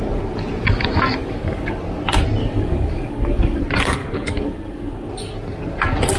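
Lever handle and latch of a glass balcony door clicking as they are worked by hand: several sharp clicks and knocks, the loudest about a second in and near the end.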